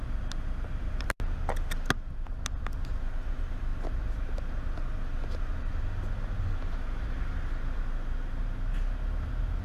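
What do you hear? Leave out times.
A double-decker bus's engine and drivetrain rumbling, heard from the top deck while the bus drives through traffic. The low rumble swells several times as the bus pulls away and accelerates, with scattered clicks and rattles from the bodywork.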